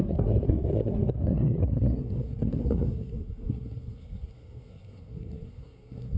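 Wind buffeting the camera's microphone as a loud low rumble, with the rustle of walking through dry grass. It eases off for a few seconds past the middle and comes back strongly near the end.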